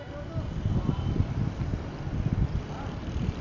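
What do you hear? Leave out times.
Wind buffeting the microphone outdoors, with faint distant voices calling now and then.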